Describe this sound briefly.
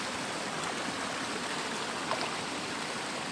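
Water of a small rocky mountain stream rushing and splashing down over stones in little cascades, a steady rush.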